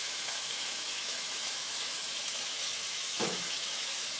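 Pork chops sizzling steadily in hot oil in a pot.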